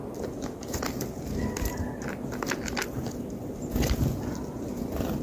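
Great tit pecking at wheat grain on a wooden feeder tray: scattered sharp pecks and taps, with a louder thump about three and a half seconds in.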